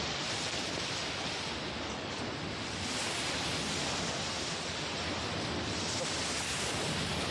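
Sea surf washing steadily along the shore, with a few light knocks and a stronger surge of wash near the end.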